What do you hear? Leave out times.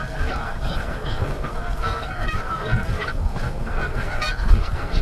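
A flock of Canada geese honking continuously, many short calls overlapping one another; spring calling that the walker puts down to the mating season.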